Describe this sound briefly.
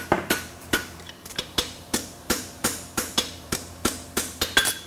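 Forging hammer striking a red-hot steel horseshoe on an anvil.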